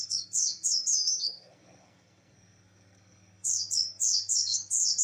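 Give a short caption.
Caged white-eye (pleci) singing in the rapid 'nembak' style.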